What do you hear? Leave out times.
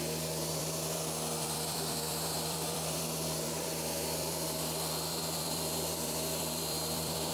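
Random orbital sander with 150-grit paper running steadily on a Douglas fir floor, cutting through the polyurethane finish over a burn mark, with a dust extractor pulling air through its hose: a constant motor hum under a hiss.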